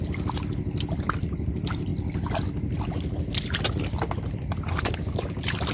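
Bare feet and hands splashing and squelching in shallow muddy water, many small irregular splashes, over a steady low hum.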